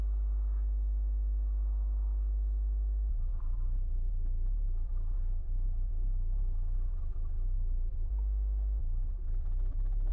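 Steady, loud, low electrical mains hum, with faint strokes of a felt-tip marker drawing lines on paper over it.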